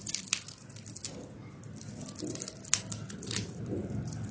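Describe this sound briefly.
Plastic lollipop wrapper crinkling and tearing as it is peeled off by hand, in irregular sharp crackles with short pauses.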